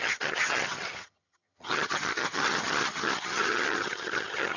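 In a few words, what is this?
zombie growl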